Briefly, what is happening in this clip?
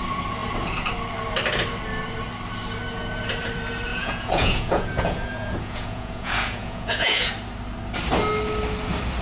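Passenger sliding doors of a JR Kyushu 817 series electric train working at a station stop, heard from inside the car: a few sharp knocks and hisses.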